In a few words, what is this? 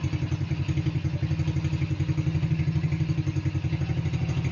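ATV engine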